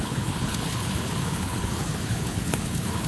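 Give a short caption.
Wood campfire burning, with a few sharp crackles.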